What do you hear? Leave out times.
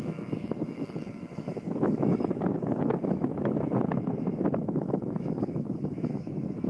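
Engine drone of a large radio-controlled model airplane flying past and climbing away.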